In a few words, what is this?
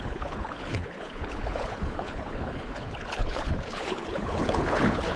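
river water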